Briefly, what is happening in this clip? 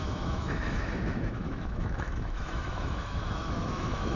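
Wind buffeting the microphone, mixed with the tyre and drive noise of a Talaria Sting R MX4 electric dirt bike riding a dirt trail.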